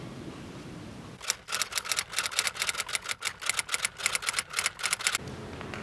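A fast run of sharp, crisp clicks, about six a second, starting about a second in and lasting about four seconds.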